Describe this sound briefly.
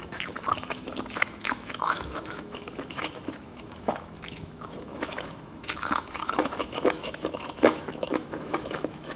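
Close-miked eating sounds: chewing and wet mouth noises while eating saucy instant noodles, with many short, irregular clicks.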